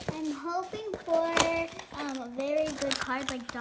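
A young girl speaking softly and haltingly, with a few light clicks and taps of a cardboard box being handled between her words.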